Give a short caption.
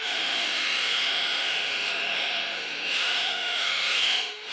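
Handheld electric power tool running steadily with a motor whine, stripping paint from the car's sheet-metal body.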